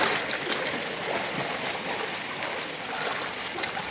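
Pool water splashing and sloshing around a swimmer's strokes, with the most splashing about the start as the head breaks the surface, then steady churning of the water.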